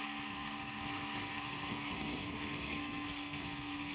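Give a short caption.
Electric large-scale radio-controlled model of an Aérospatiale SA 315B Lama helicopter hovering and setting down. Its motor gives a steady high whine over a lower hum, both holding one pitch, mixed with the rotor's churning noise.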